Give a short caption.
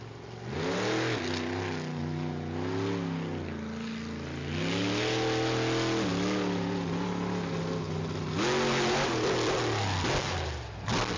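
Monster truck engine idling steadily.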